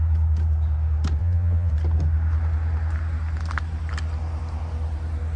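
Class C motorhome's Ford 7.3-litre V8 engine idling, a steady low hum. A few light clicks and knocks sound over it around the middle.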